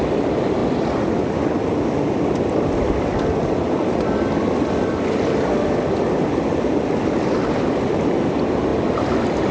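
Steady rushing of water pouring over a low dam and churning below it.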